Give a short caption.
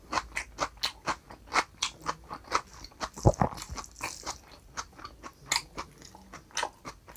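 Close-miked chewing and crunching of a hand-eaten meal of rice and curry with raw cucumber slices.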